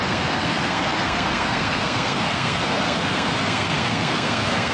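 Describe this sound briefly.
River rapids rushing steadily over rocks and boulders.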